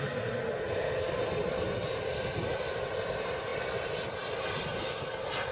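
ATJ model gas turbine engine of an RC jet running steadily: a rushing noise with a steady pitched tone through it.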